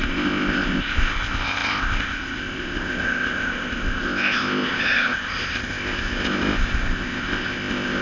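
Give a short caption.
2006 Beta RR450 four-stroke single-cylinder trail bike engine under way off-road, its pitch rising and falling again and again as the throttle opens and closes through the gears.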